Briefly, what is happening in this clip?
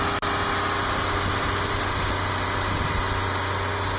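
Rotary snow blower truck running steadily, a low engine drone under the even hiss of the blower throwing snow.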